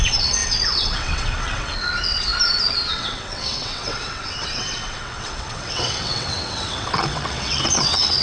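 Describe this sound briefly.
Wild birds calling in the bush, a series of short, high, falling chirps repeated through most of the stretch.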